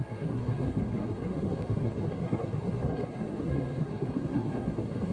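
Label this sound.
motorcycle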